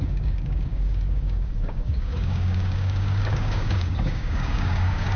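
Lada Niva's four-cylinder engine pulling under load as it tows a caravan over an offroad track. About one and a half seconds in, the engine note rises and the driving noise grows louder as it takes more throttle.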